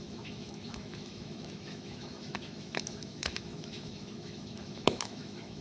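Gooey slime squishing in hands and plastic Easter egg halves, with a few short sticky pops and clicks, the loudest about five seconds in, over a steady rain-like hiss.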